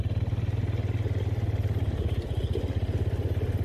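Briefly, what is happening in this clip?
Quad ATV engine running steadily as the machine is ridden along a rough dirt and gravel trail.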